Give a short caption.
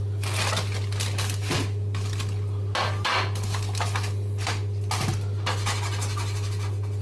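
Kitchen handling noises: scattered knocks and clatters of items set down on the worktop.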